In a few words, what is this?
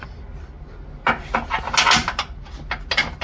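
bolts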